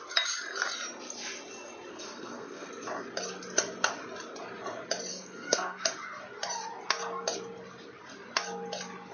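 Steel spoon stirring dry fruits frying in ghee in a nonstick kadhai. It scrapes and clinks against the pan at irregular moments, with sharp clinks scattered throughout.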